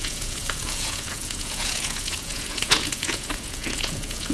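Shaved ice crunching and crackling as a bite is taken from an ice-covered tomahawk steak, with a sharper crunch about three seconds in, over a steady sizzle from a steak on a hot griddle.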